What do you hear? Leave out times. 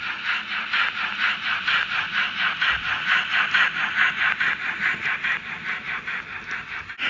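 H0-scale model steam locomotive's running sound: a steady steam hiss.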